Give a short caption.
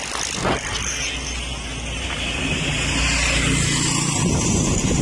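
A motor vehicle passes on the road.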